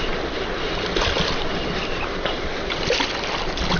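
Water splashing in short surges as a hooked young wiper thrashes at the pond's edge while it is landed, over steady wind noise on the microphone.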